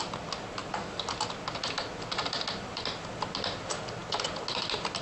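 Typing on a computer keyboard: irregular key clicks, with a quick run of keystrokes near the end.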